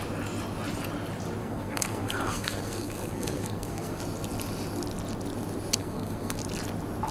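A person biting into and chewing a burger, close to the microphone, with a few short clicks and a steady low hum behind.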